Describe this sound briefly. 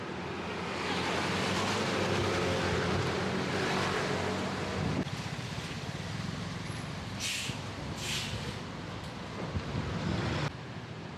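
City street traffic on wet roads.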